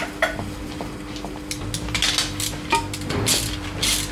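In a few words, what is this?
ratchet wrench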